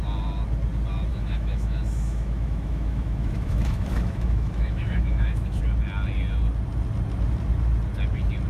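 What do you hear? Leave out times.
Steady low drone of a semi truck's diesel engine and tyre noise, heard from inside the cab at highway speed.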